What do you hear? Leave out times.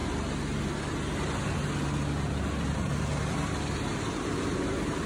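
High-pressure foam lance spraying a truck at a wash: a steady hiss of spray over a steady low hum.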